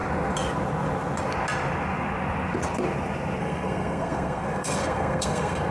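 Metal slotted spoon scraping and clinking against a metal kadhai while almonds and cashews are stirred in ghee, with scattered short clinks, the sharpest about two and a half seconds in.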